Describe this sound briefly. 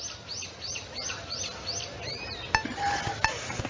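Outdoor ambience fading in.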